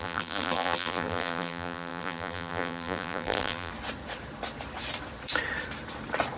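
Paper rustling and crinkling as a sheet of paper stickers is handled and a sticker is peeled from it, with scattered light clicks and taps. The loudest rustle comes about half a second in.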